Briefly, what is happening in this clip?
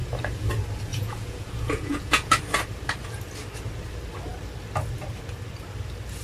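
Light, scattered clicks and ticks from eating at the table.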